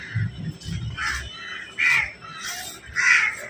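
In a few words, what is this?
crow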